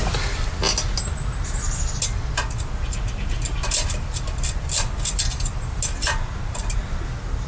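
Irregular light clicks and taps of small tools being handled during clutch gap measurement, over a steady low hum.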